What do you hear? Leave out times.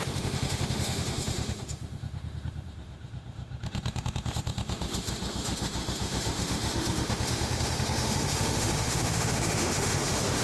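Old International tractor engine running under load as it pulls a round baler through rice straw, with the baler's machinery working, an engine the driver calls worn out and short of power.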